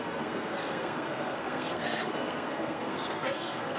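Steady, loud cabin noise inside a Boeing 787-8 Dreamliner airliner, with a woman's voice speaking faintly over it.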